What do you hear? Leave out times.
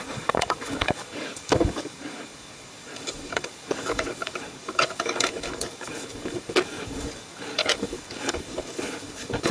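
Metal hand tools clinking and knocking on engine parts while pistons and connecting rods are fitted into a VAZ 2111 block. The knocks are irregular, with a few quick rattling runs of clicks.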